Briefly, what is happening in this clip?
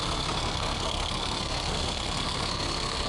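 2002 Chevrolet C8500 dump truck's diesel engine idling steadily, heard close up at the open engine bay.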